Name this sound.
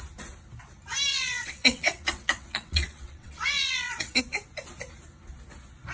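cat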